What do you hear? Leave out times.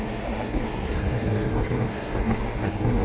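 Larsen & Toubro coal stacker-reclaimer and its belt conveyor running.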